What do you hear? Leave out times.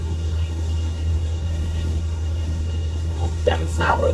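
A steady low motor drone, unchanging in pitch.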